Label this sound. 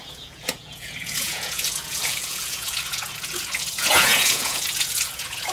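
water tap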